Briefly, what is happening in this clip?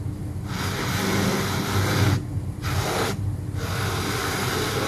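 A cobbler's finishing machine runs loud and steady with its wheels spinning while a leather shoe is held against them.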